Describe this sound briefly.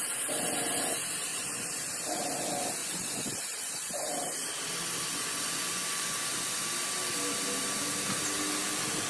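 Small grinding wheel of a lathe tool-post grinder grinding a spinning steel part, a steady high hissing grind.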